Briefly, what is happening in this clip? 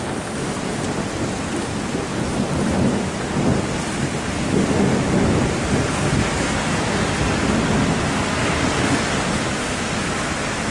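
Heavy rain falling in a steady hiss during a thunderstorm.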